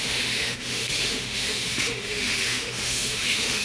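A cloth wiping back and forth across a wooden desktop: a dry rubbing hiss that swells and fades with each stroke.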